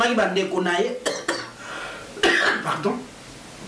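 A man speaking, with a short cough about two and a half seconds in.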